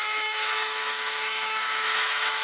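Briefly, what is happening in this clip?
Dremel rotary tool on a flexible-shaft extension running at full speed with a steady high whine. Its cutoff wheel is dragged in light strokes up the teeth of a steel bow saw blade to sharpen them. With each touch the pitch dips and a gritty grinding joins in, in several short clusters of strokes.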